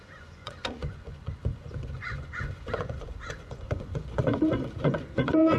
Soundscapes > Nature
Piano inside a abalone shell 06/28/2023
experiment, field-recordings, outdoors, piano, prepered